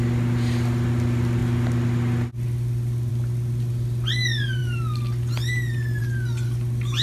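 A kitten mewing about four times in the second half, each high call rising sharply and then sliding down. A steady low hum runs underneath throughout.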